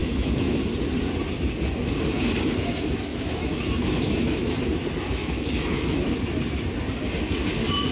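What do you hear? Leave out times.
Long freight train of tank cars rolling past on broad-gauge track: a steady rumble of wheels on rail with the clickety-clack of wheels crossing rail joints, and a few short squeals from the wheels now and then.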